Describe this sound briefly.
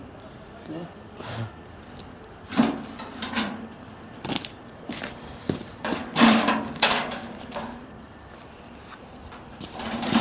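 Hand cart carrying a galvanized metal tub: scattered knocks and scrapes as the tub is handled.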